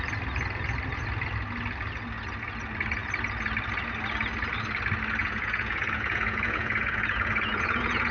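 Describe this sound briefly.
Many small birds chirping over the low, steady hum of a distant Massey Ferguson 1035 DI tractor's three-cylinder diesel engine idling.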